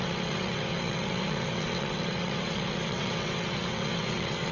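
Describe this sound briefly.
DeWalt angle grinder with a crack-chaser wheel running steadily as it grinds along a crack in a concrete slab, opening up the crack for epoxy.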